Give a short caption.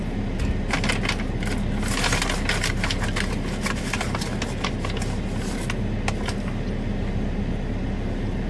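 Steady low hum and rumble heard from inside a stationary car, with scattered bursts of light clicking and rattling.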